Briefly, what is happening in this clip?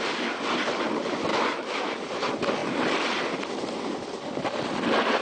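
Snowboard sliding and scraping over packed snow at speed: a continuous loud rough hiss that rises and falls in loudness, broken by many short rattling scrapes.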